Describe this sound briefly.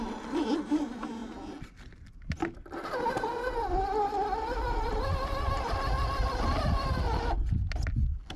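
Electric radio-controlled car's motor whining, its pitch wandering up and down with the throttle, cut by several brief dropouts.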